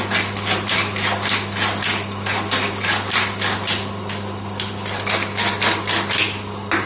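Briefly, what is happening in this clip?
Hand-twisted pepper mill grinding peppercorns.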